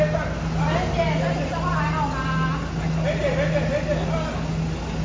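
A prison van's engine idling with a steady low hum, with several people's voices talking and calling over it.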